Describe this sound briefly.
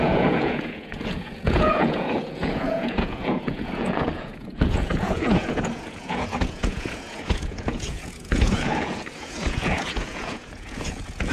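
Mountain bike rattling and clattering as it rides down a rough, rocky downhill trail, with repeated sharp knocks from the wheels striking rocks and steps.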